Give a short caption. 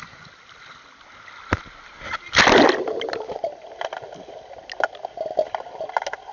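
Pool water heard underwater through a submerged camera: murky gurgling and sloshing, broken several times by sharp knocks and splashes.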